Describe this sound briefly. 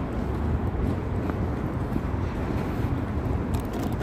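Steady outdoor city background noise: an even low rumble with a few faint clicks over it.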